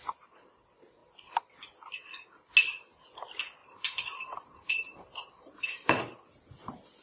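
A metal spoon clinking against drinking glasses a dozen or so times while a muddy soil-and-water mixture is handled and poured, with a duller, heavier knock about five and a half seconds in as a glass meets the table.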